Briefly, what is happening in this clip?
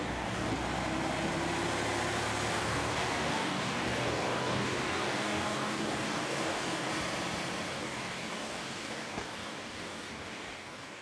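Chizu Express HOT3500 series diesel railcar's engine idling steadily.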